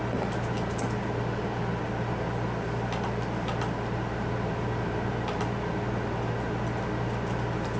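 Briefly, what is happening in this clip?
Steady low hum and room noise at a workbench while a connector is soldered.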